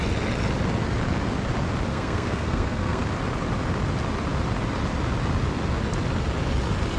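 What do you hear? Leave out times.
Steady road-traffic noise in the rain: a continuous rushing hiss.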